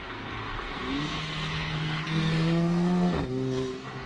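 Turbocharged four-cylinder of a 2008 VW Golf GTI with a catless 3-inch downpipe, accelerating: the engine note rises for about two seconds, is loudest near the end of the climb, then drops sharply a little past three seconds in. The exhaust echoes off a concrete wall beside the road.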